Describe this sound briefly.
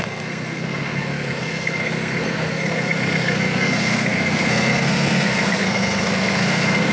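Toyota Hilux's 3.0 turbo diesel engine running steadily at low revs as the truck crawls off-road.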